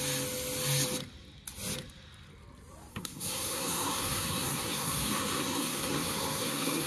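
Electric pressure washer running with a steady hum, spraying water onto the fins of an air conditioner's outdoor condenser unit to clean the coil. The motor stops about a second in and starts again about two seconds later.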